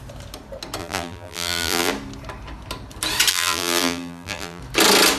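Hand socket ratchet clicking in three short bursts, running down the front brake caliper mounting bolts on a Harley-Davidson Road King's fork leg.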